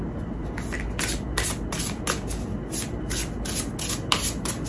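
A deck of tarot cards being shuffled by hand: a string of short, irregular card snaps, starting about a second in.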